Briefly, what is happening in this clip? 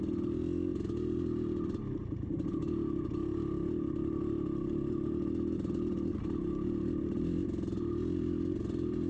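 Dirt bike engine running steadily under throttle while being ridden.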